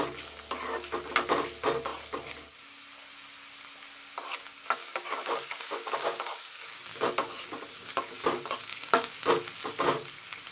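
Steel spatula stirring and scraping sliced onions and dried red chillies frying in oil in an aluminium kadai, over a faint sizzle. The strokes come in irregular bursts, with a brief lull about two and a half seconds in.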